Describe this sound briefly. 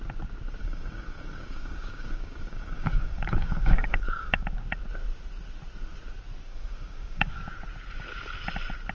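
Ski or snowboard edges scraping and swishing over packed snow in irregular runs, turn after turn, with a steady low wind rumble on the microphone.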